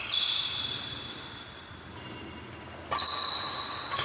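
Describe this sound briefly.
Badminton rally echoing in a large hall.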